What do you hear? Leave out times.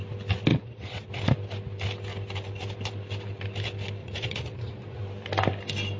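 Knife blade shaving kernels off a fresh young corn cob into a plastic bowl: a quick, irregular run of crisp scraping strokes and small clicks.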